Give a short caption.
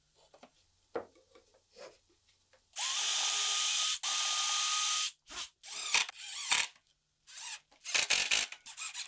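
Cordless drill-driver driving screws into cedar boards in short runs.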